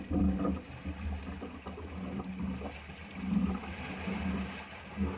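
Small outrigger boat's engine running at low revs, a steady low hum that swells and fades, with water sloshing around the hull.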